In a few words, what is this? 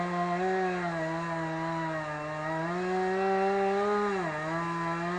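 chainsaw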